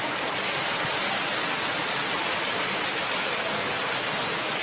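Steady, even hiss of outdoor background noise, with no distinct calls or knocks.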